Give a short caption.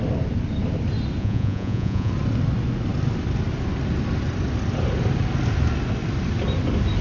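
Steady low rumble of motor vehicle engines and traffic.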